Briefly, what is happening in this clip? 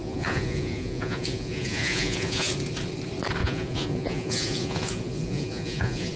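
Dry coconut husk fibres being pried and torn away with a metal tool: faint scratchy tearing and rustling, with several sharp snaps or clicks and a couple of brief scraping hisses.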